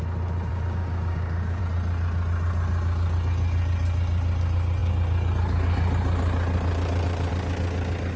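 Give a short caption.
Tractor's diesel engine idling steadily.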